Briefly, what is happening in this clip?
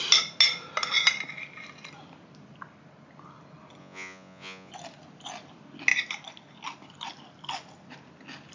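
Metal spoon clinking and scraping against a ceramic plate while curry is eaten, with chewing between.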